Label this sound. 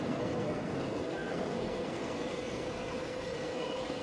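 freight train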